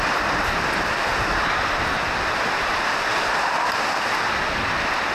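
Steady wind noise on the microphone and water lapping against the hull of a drifting boat in a stiff wind, with a faint click about four seconds in.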